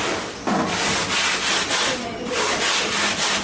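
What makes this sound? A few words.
rice grains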